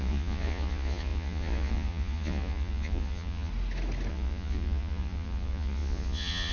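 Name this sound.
concrete pump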